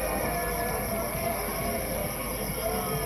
Rue Alsace Corre, Cilaos, Réunion - 20200313 210126 hystérie électorale CILAOS
hystérie électorale CILAOS ÎLE DE LA RÉUNION, enregistrée au smartphone.